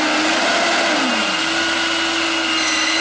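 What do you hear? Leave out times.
Peterbilt 320 garbage truck's diesel engine idling steadily.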